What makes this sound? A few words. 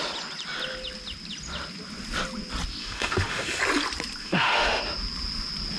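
insects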